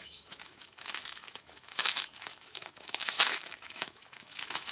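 Plastic courier mailer wrapping crinkling and rustling in irregular bursts as hands pull it open, loudest about two and three and a half seconds in.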